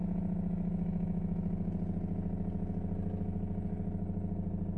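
Heavy truck's diesel engine running steadily in sixth gear on a long downhill grade, heard from inside the cab: a deep, even drone with a fast regular pulse.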